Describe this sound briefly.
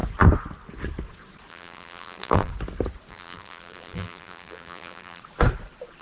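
Moss-covered stones being set down and knocked against one another, about a dozen separate sharp clunks at uneven intervals. A faint steady stream runs underneath.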